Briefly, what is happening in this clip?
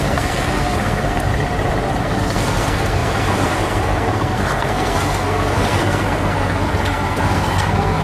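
Water rushing and lapping with a low steady motor hum underneath.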